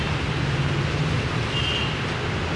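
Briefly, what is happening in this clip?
City street traffic.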